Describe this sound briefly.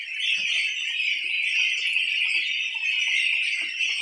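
A large flock of 18-day-old goslings peeping all at once in a dense, continuous high-pitched chorus, with scattered light knocks and rustles beneath.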